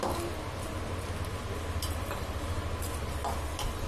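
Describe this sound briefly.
Hand mixing wheat flour and water into dough in a plastic bowl, with a few light sharp clicks.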